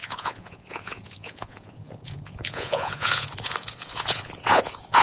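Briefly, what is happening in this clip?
Close-up biting and chewing of crispy deep-fried battered chicken wing, with bursts of loud crunching as the crust and the soft, edible wing bones are chewed.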